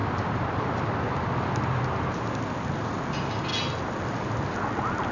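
Open wood-and-charcoal fire burning with scattered sharp crackles over a steady noisy hiss and low hum. A few short wavering whistle-like chirps come near the end.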